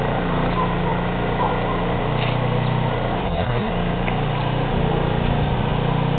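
A steady low hum from a distant engine over outdoor background noise.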